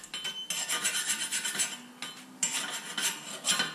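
A metal hand tool scraping over the Dodge Charger's steel front wheel hub in repeated quick rasping strokes, cleaning rust and corrosion off the hub face and its edges so the rotor will sit flat.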